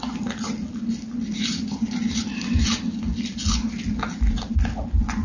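A Maltese dog chewing crisp raw vegetables and fruit fed to it by hand, close to the microphone. The chewing comes as faint, irregular wet crunches and clicks, over a steady low hum.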